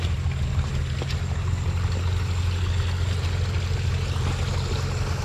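Small mountain-fed stream running steadily, a continuous rush of water with a strong low rumble underneath.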